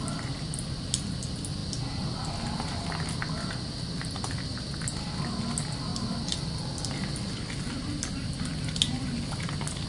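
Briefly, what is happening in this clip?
Soapy hands squishing and rubbing a wet bar of soap, foam making many small wet clicks, over a tap running steadily into a sink.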